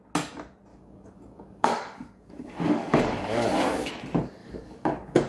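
Hard plastic clicks and knocks as a compartment organizer box and small items are handled on a wooden tabletop: a few separate knocks, a stretch of rustling in the middle, then a quick run of clicks near the end.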